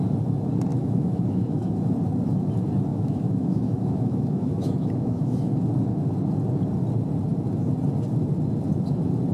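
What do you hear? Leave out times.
Airbus A330 cabin noise during the initial climb after takeoff: a steady, even roar of the jet engines and rushing air heard from a window seat.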